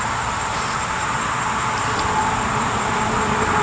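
Steady insect chorus: an even hiss with a thin, constant high-pitched drone running through it, swelling slightly near the end.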